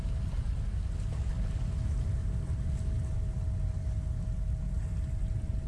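Waves washing over breakwater rocks under a steady low rumble of wind on the microphone, with a faint steady tone throughout.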